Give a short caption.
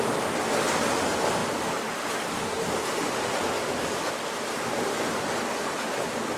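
Sea waves breaking and washing up a pebble beach.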